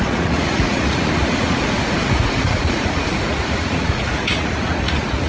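Steady rushing noise of wind and beach surf, with two short sharp crackles about four and a half seconds in.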